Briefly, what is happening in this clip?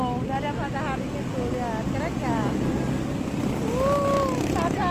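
Steady low rumble of an open jeep riding across beach sand, with voices over it.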